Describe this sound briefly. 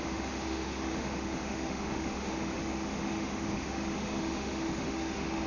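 Engine of a passenger lake boat running steadily under way: a constant drone with an evenly pulsing hum.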